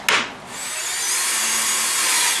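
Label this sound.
cordless drill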